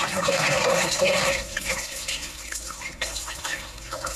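Hands and forearms being washed in a metal pot of water, water splashing and sloshing; louder for the first second and a half, then lighter splashes.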